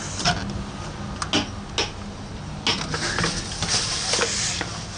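A door being opened and walked through: a run of sharp clicks and knocks, with a rustle partway through.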